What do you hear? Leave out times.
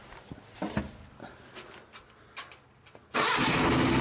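A few faint clicks and knocks.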